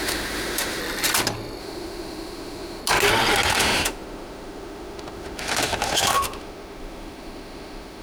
Sound effects > Other mechanisms, engines, machines
U-Matic recorder insert & eject
Sound of a Sony BVU-950P accepting, threading, unthreading and finally ejecting a U-Matic SP cassette. The sound features inserting the cassette in, the VTR then accepting the cassette and threading it. Shortly after the eject button is pressed, the VTR begins unthreading the tape and ejecting the cassette, then the cassette being taken out of the compartment. This is a second recording. Recorded with the Zoom H1n.